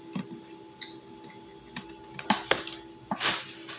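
Small scattered clicks and taps of eating and handling a plastic food container, with a brief rustle about three seconds in, over a steady low hum.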